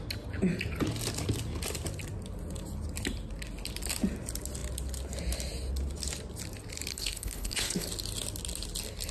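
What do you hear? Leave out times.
Close-up chewing and crunching of a chamoy pickle topped with Takis chips, with irregular crisp crunches and mouth clicks.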